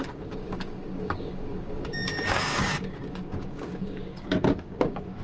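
A boat refrigerator's compressor and cooling fan running with a steady low hum. Over it come several clicks and knocks from handling, and a short hissing burst about two and a half seconds in.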